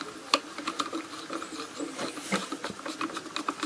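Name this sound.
clutch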